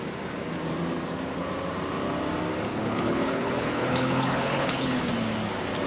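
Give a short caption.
BMW E39 525i's 2.5-litre straight-six heard from inside the cabin, over tyre and road noise.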